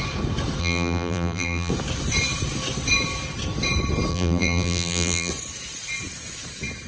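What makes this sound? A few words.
commuter train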